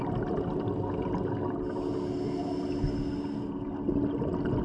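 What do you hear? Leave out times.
Underwater sound of a scuba dive.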